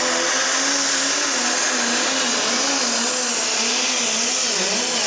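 A Pro Stock pulling tractor's turbocharged diesel engine at full throttle under load during a pull. It runs loud and steady, its pitch wavering up and down.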